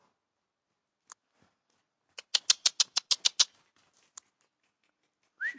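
A person making a quick run of sharp kissing clicks with the mouth, about ten at some eight a second, the sound used to urge on or call a horse. Near the end comes a short rising-and-falling squeak, then another run of clicks begins.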